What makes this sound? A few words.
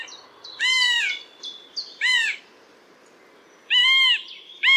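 woodpecker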